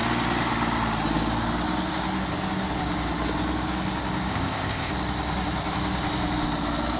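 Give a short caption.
Schlüter Super 1500 TVL tractor's diesel engine running steadily under load as it pulls a plough through stubble, its note wavering slightly in pitch.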